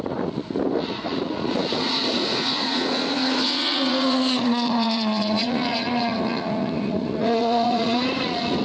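Rally car engine running at high revs over a steady rushing noise. The pitch holds fairly even, with a dip about halfway through.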